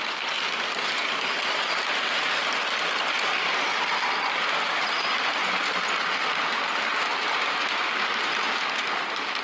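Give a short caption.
HO scale model freight train running along the track: a steady rattling hiss of wheels on rails, with many small rapid clicks as the cars pass over the track.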